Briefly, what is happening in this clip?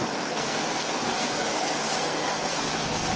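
Steady rushing noise of wind and water aboard a sailing yacht under way, with a faint steady tone beneath it.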